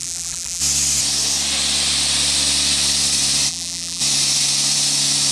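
Loud steady hiss from the smoking bitumen heater, over the low, even hum of a diesel tractor engine running. About a second in, the hiss jumps to a higher pitch.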